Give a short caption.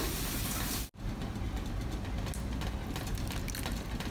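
Steady low rumble of a stove under a steaming stainless steel pot of soup.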